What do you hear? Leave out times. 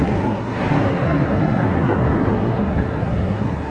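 Steady city street noise with a hum of traffic.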